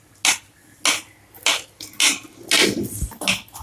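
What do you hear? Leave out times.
Kitchen knife pressed down through a soft steamed dhokla.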